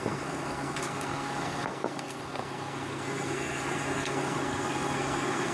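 Electric stand mixer motor running with a steady hum, its beater mixing butter, sugar, egg and flour into tart dough, with a couple of light clicks; the motor stops near the end.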